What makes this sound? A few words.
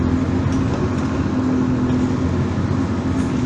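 bus engine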